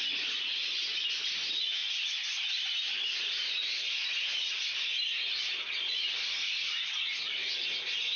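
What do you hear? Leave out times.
A large flock of English budgerigars chattering all at once in a dense, steady din.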